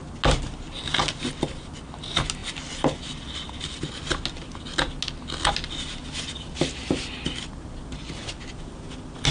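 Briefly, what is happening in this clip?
Whittling knife slicing chips off a wooden block.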